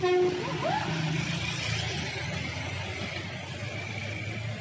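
A vehicle horn gives one short toot, the loudest sound, over the steady low running of a diesel truck engine as a truck heavily loaded with sugarcane passes and pulls away under load.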